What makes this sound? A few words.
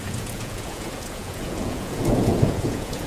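thunderstorm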